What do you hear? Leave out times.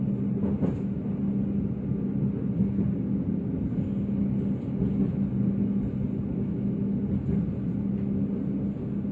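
Passenger train running at speed: a steady rumble with a constant hum and a few faint clicks.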